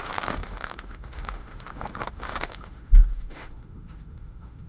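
Clear plastic wrapping crinkling and rustling as it is handled with trading cards. A single low thump a little over halfway through, the loudest sound.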